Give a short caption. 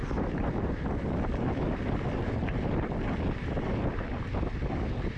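Steady wind rumble on a GoPro Hero 10 microphone while riding a mountain bike, a loud, even rush with no breaks.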